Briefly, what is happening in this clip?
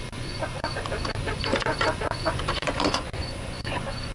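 Farmyard poultry calling in short, irregular squawks and clucks.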